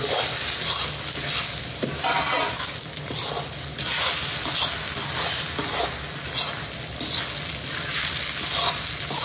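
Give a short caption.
Egg sauce of beaten eggs, onions, tomatoes and peppers sizzling in a frying pan as a metal fork stirs and scrapes it, with irregular clicks of the fork against the pan over a steady frying hiss.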